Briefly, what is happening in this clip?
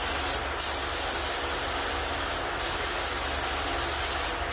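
HVLP spray gun laying down epoxy primer: a steady hiss of air and atomised paint.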